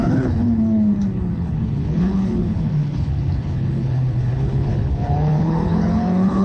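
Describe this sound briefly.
Lotus Elise's four-cylinder engine heard from inside the cabin, driven hard around a circuit. Its pitch climbs steadily through each gear with sharp drops at the shifts, and sinks as the car slows for corners, with road and tyre noise underneath.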